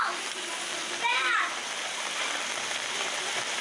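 Beef and spinach stew sizzling in the pot, a steady hiss.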